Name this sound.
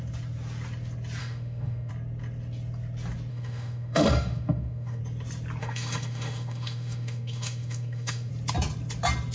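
pouring water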